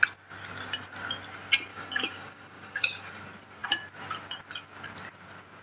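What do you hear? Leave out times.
Scattered light clicks of chopsticks against a ceramic bowl of chicken noodle soup as a man eats.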